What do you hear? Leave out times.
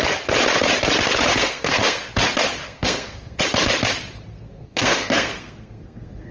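A pack of small match-type firecrackers (petasan korek) going off on the ground in runs of rapid crackling bangs. There are a few short lulls.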